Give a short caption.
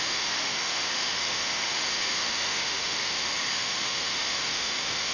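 Air ratchet spinning the forcing screw of a harmonic balancer puller. Two short blips.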